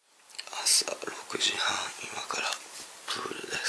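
A man whispering a few words.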